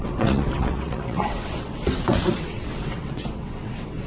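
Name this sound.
handling knocks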